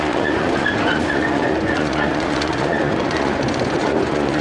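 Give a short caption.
Shinano Railway 115 series electric train running at steady speed, heard from inside the car: a continuous rumble of wheels on rail under a steady droning whine from the traction motors and gears.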